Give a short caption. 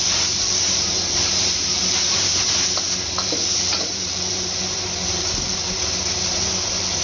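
Meat sizzling in a carbon-steel wok as a metal spatula stirs it, with a few scattered scrapes and clicks of the spatula against the wok, over a steady low hum.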